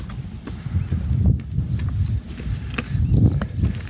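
Footsteps and handling on loose rocks close to the microphone: irregular knocks, scrapes and clicks as stones shift underfoot and the rod is moved.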